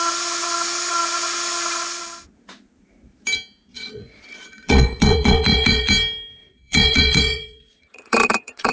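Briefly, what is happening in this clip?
An electric power tool starts with a rough low rumble.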